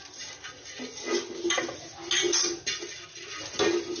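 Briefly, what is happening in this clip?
An aluminium pot being handled and rubbed inside by hand while oil is spread around it: a run of metallic clinks and scrapes as the hand and wrist bangles knock against the pot.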